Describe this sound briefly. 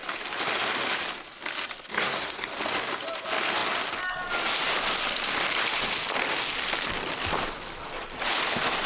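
Palm fronds rustling and crackling as they are handled and pressed onto a bamboo roof frame as thatch: a dense, continuous rustle full of small crisp snaps.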